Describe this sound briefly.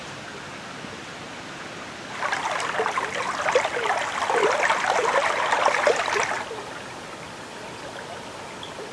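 River water running over a gravel riffle, a steady rushing.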